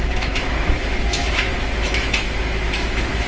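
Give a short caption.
Scattered light clicks and rattles of an aluminum sliding-door track and its roller fittings being handled, over a steady low hum.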